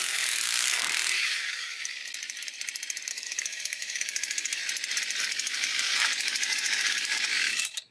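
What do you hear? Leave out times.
Single-cylinder 49.9 cc two-stroke petrol earth auger running under throttle as it bores into hard, dry soil.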